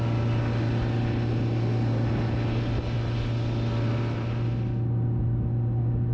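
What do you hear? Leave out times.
Yamaha 115 outboard motor running steadily at speed, pushing a boat.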